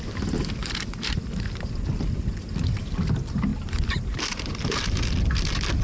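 Wind on the microphone over a steady low rumble, with short crinkles and rustles of a plastic bag being handled; the rumble grows louder about four and a half seconds in.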